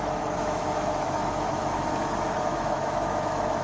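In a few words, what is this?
tractor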